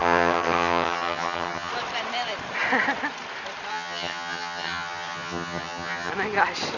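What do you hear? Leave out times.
Wind rushing over the microphone of a camera carried on a moving road bicycle.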